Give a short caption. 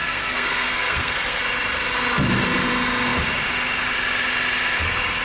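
A crimping machine bending corrugated roofing sheet runs with a steady motor hum.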